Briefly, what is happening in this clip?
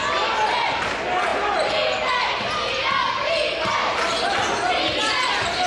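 Live basketball game sound in a gymnasium: the ball bouncing, sneakers squeaking on the hardwood floor, and players' and spectators' voices.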